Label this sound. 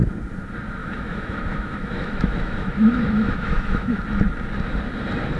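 skis on snow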